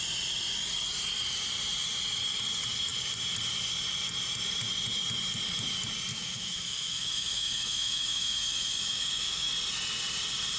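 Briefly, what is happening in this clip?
Brazing torch flame burning with a steady hiss and a constant high whistle, heating the refrigerant line joints on a replacement compressor so they can be brazed.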